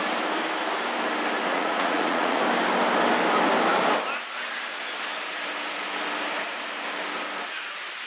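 Metrolink passenger train with an EMD F59PH diesel locomotive going by close. A steady engine hum runs under the rush of the train, which grows loudest about three and a half seconds in and then drops off suddenly.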